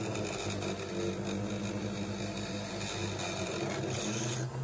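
Small bench drill press running, its 3 mm bit cutting a hole through a metal model-truck chassis rail. A steady motor hum that dips slightly while the bit cuts and picks up again near the end.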